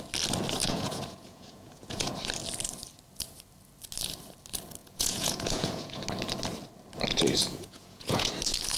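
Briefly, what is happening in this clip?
Plastic trading-card sleeves and cards being handled: irregular bursts of crinkly rustling and scraping as cards are slid into soft plastic sleeves.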